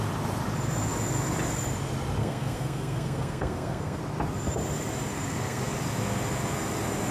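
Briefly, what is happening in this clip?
Street traffic.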